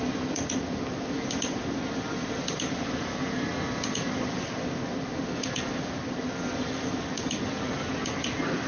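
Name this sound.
computer mouse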